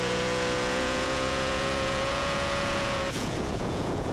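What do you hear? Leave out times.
Supercharged 4000 hp ProCharged Hemi V8 drag car making a full-throttle pass.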